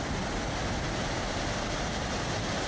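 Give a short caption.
Glacier-fed mountain river rushing over boulders as white water.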